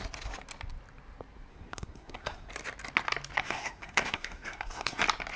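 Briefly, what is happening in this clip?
Product packaging being handled: a cardboard box opened and its plastic insert crinkling and rustling in irregular small crackles.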